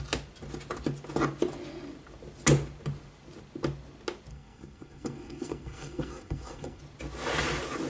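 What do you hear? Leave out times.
Gaffer tape being pulled off the roll and torn off in short rips, several times over, to tape down the lid of a small wooden box. Now and then a sharp knock as the box is handled on the bench.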